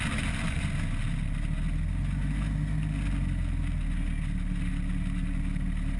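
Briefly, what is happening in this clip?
Harley-Davidson Road Glide Custom's V-twin engine running while riding, heard close from a bike-mounted camera with wind rushing past; the engine note steps up and down a few times as the rider changes speed.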